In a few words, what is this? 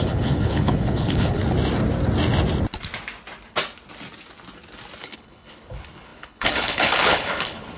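paper wrapping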